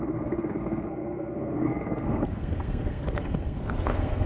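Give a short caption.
Kawasaki KLR 650 single-cylinder four-stroke motorcycle engine running under changing throttle on a rough dirt trail, heard from the bike through an action camera; the engine note shifts abruptly several times.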